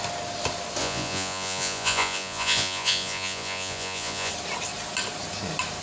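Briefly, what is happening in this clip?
Metal ladle stirring a thick pork marinade in a large stainless steel pot: the liquid sloshes and swirls.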